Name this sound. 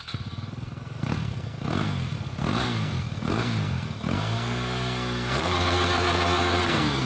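motorcycle engine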